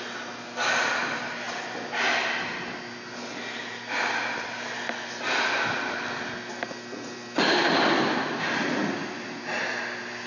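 A person breathing hard in deep, noisy breaths, one every second or two, recovering from hard exertion; the loudest breath comes a little after seven seconds in.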